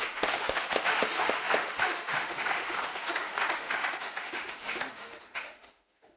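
An audience applauding, the clapping tapering off and stopping near the end.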